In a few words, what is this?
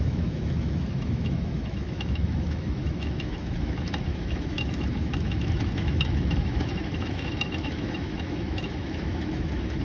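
thunder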